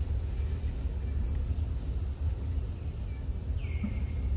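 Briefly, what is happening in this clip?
Steady chorus of forest insects, two high shrill tones held without a break, over a low rumble.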